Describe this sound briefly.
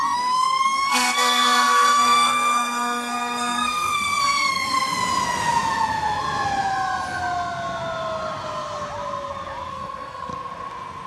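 Fire engine sirens on a responding E-One apparatus.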